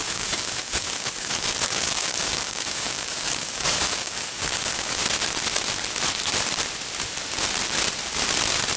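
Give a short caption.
Tent fabric, a sleeping bag and camping gear rustling and crinkling as they are handled and packed away, with irregular sharp crackles.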